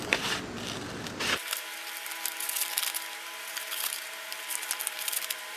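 Scissors cutting through a sheet of paper: a series of short crisp snips with rustling of the paper.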